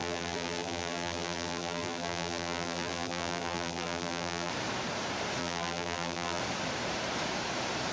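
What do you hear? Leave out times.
The Rhine Falls, a wide river waterfall, rushing steadily: a constant, even wash of falling and churning white water.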